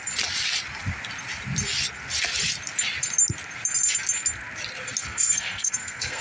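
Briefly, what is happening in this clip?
Footsteps and the rustle of brush as someone walks through wet scrub.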